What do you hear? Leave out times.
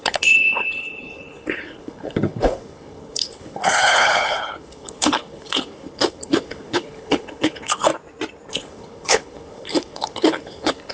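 Close-miked eating sounds.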